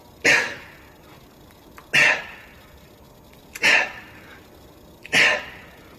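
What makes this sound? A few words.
breathing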